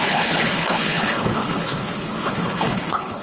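Pot-denesting unit of a Meyer potting machine running with a steady mechanical noise and a few sharp clicks as fibre pots are separated from the stack and dropped onto the turning carousel. The loudest click comes about two and a half seconds in.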